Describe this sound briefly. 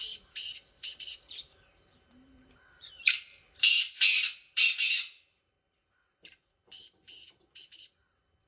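Black francolin calling: three runs of short, rapid notes.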